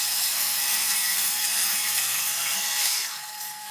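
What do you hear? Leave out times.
A sliding mitre saw runs and cuts through a walnut block.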